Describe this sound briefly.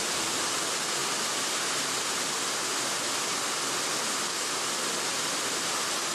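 Steady, even rushing hiss, like running water, unchanging throughout.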